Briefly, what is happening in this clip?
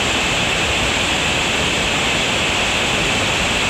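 Whitewater creek in high water rushing loudly and steadily over a waterfall and through rapids.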